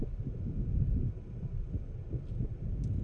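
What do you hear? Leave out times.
Low, steady rumble of a car's engine and tyres heard from inside the cabin while it drives slowly along a city street, with a few faint clicks.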